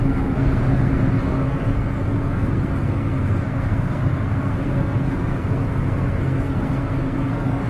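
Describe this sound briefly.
A ferry's engines running: a steady low drone with a constant hum over it, unchanging throughout.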